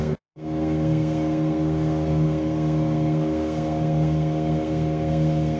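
Speedboat engine running steadily at cruising speed. The sound cuts out completely for a moment about half a second in, then resumes unchanged.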